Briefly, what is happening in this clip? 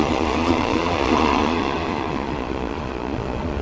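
Diesel locomotive hauling a passenger train passes close by on the main line.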